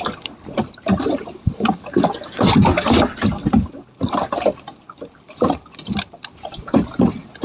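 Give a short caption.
Water slapping and sloshing against the hull of a small boat in irregular bursts.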